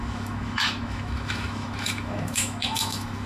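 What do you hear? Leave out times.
Raw peanut shells cracking as they are split open between the fingers.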